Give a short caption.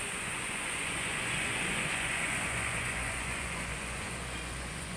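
Large coach buses and road traffic passing close by: diesel engines running and tyres hissing on wet road.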